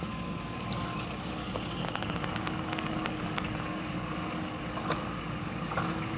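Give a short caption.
JCB 3DX backhoe loader's diesel engine running steadily under load as the backhoe digs and swings soil into a dump truck, its pitch rising and falling a little with the hydraulic work.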